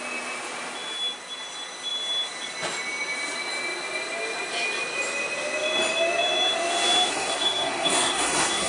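Hong Kong double-decker electric tram running, heard from the upper deck: rail rolling noise with thin, steady high-pitched squeals. From about four seconds in, a whine rises steadily in pitch as the tram picks up speed.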